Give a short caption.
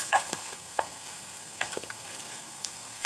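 Small, light axe chopping and splitting wood into kindling: sharp, separate blade strikes into the wood at an uneven pace, sometimes alone and sometimes several in quick succession.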